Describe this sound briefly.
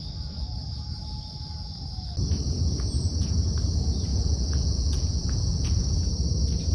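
Steady high-pitched chorus of crickets and other insects, unbroken throughout.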